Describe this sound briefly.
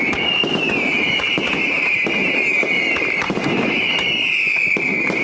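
Fireworks display: aerial shells going off in a quick run of bangs and crackles, over a continuous high shrill whistle that slides down in pitch again and again.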